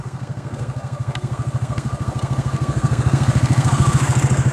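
Motorcycle engine approaching and passing close by, a steady rapid exhaust beat that grows louder as the bike nears, loudest about four seconds in.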